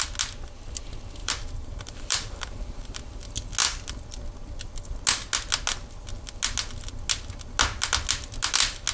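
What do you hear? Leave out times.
Douglas fir logs burning in an open fireplace, crackling with frequent, irregular sharp pops of varying loudness over a low steady rumble.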